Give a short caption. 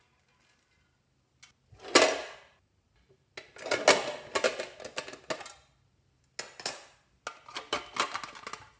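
Slime being mixed and squished with its add-ins.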